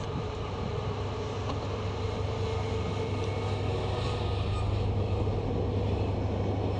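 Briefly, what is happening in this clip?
Train passing: a steady rolling rumble of wagons with regular clickety-clack of wheels over rail joints.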